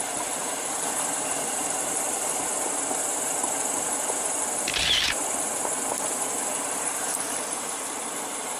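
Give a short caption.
Crickets or other night insects trilling steadily and high-pitched.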